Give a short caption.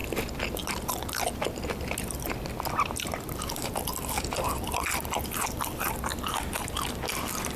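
A person eating a cheeseburger and French fries, close-miked for ASMR: biting, crunching and chewing, with many irregular crisp crackles throughout.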